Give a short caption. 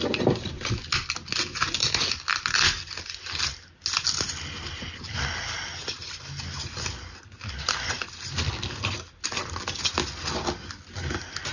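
The paper cone of a small oval 3 W speaker being torn and peeled out of its metal frame by hand. There are a couple of sharp clicks.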